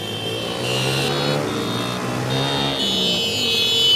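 Several Honda 50 step-through motorcycles, small four-stroke single-cylinder engines, revving as they pull away and ride past, the sound building to its loudest near the end.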